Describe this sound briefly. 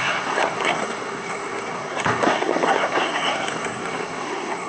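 Small screwdriver prying at the plastic inner mirror trim cover of a 2006 Honda CR-V's front door, giving scattered clicks and taps of metal on plastic as the snug cover is worked loose.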